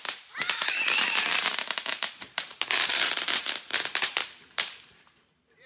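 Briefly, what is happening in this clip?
A string of firecrackers going off in rapid, dense crackling bursts.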